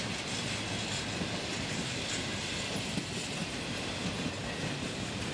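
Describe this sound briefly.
Train rolling through a grade crossing, its wheels on the rails making a steady, loud rumble that continues without a break.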